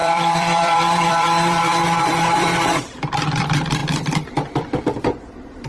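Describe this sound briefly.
Stick blender mixing colourant into cold-process soap batter in a plastic cup.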